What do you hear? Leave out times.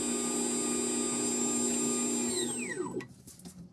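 Metal lathe running with a steady whine of motor and gearing.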